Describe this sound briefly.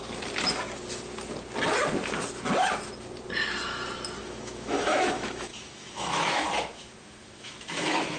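Small jars, bottles and paper packets clinking, knocking and rustling as they are handled and packed into a soft bag.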